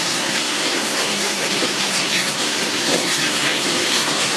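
Bathtub tap running, water pouring steadily into a filling tub as an even hiss.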